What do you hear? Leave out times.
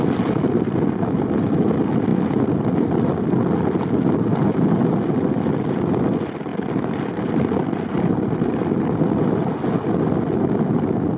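Steady road and engine noise of a car driving, an even rumble without pauses or changes in pace.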